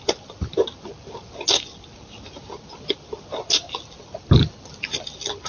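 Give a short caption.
Close-miked eating of grilled chicken by hand: chewing and biting, with sharp, irregular mouth clicks and crunches as the last meat is pulled off a drumstick bone.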